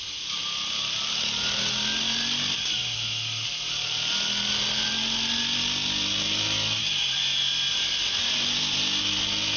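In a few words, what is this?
motorcycle exhaust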